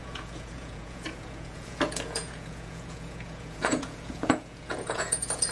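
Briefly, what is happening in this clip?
Small steel hand tools clinking and tapping at a bench vise.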